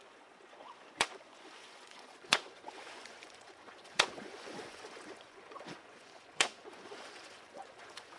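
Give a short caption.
Water sounds in a shallow rocky stream: first a hiss recorded under the water with about six sharp clicks of stones knocking.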